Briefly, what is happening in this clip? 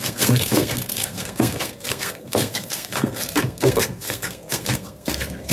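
A metal spoon pounding and mashing cooked rice in a metal pot: rapid, irregular presses, scrapes and knocks against the pot as the rice is worked until fairly smooth.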